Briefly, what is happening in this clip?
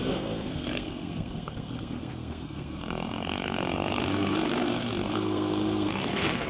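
Dirt bike engine being ridden hard on a dirt track, revving up and dropping off again and again as the rider accelerates, shifts and slows for turns, heard up close from the rider's own helmet.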